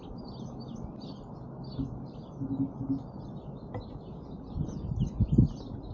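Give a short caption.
Small songbirds at a feeder chirping, many quick high chirps overlapping without pause.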